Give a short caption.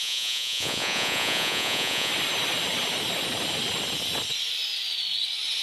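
Electric angle grinder with a cutting disc running and cutting across a WPC (wood-plastic composite) wall panel: a steady high motor whine with a coarse cutting noise.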